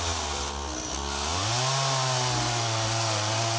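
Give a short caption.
Stihl two-stroke chainsaw ripping lengthwise through a cedar log. Its engine speed sags under the load and picks back up over and over, the mark of a saw the owner says is not really meant for this work.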